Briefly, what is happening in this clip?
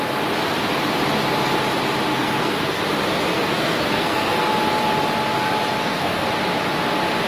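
Indian Railways electric locomotive's cooling blowers running, a loud steady rush of air with a constant whine over it.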